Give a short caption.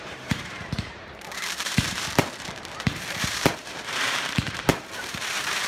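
Fireworks going off.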